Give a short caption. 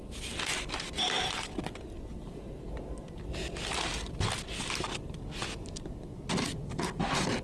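Crinkling and tearing of the plastic packaging on a jar of wrapped candies being handled and opened, in irregular short crackles and rustles.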